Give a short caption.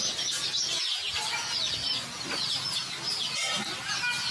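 Birds chirping busily.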